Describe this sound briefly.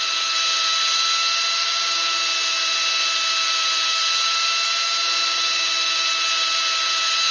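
Arbortech Mini Pro power carver running with a steady high whine as its small cutter disc works into wood.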